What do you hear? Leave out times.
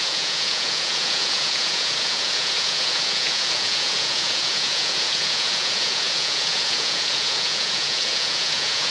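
Shallow water running over stone steps in a rocky channel: a steady rushing splash with no let-up.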